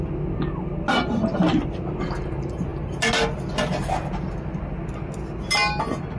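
Metal cooking pots, a pot lid and a ladle clanking: a few separate knocks and clinks as the lid is set on a pot over a wood fire, one near the end ringing briefly.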